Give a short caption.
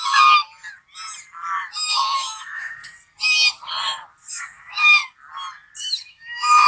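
White domestic geese honking.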